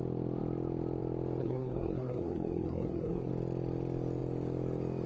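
Motorcycle engine running at a steady cruising speed through a loud aftermarket exhaust, holding one even note, with a brief change in note near the end.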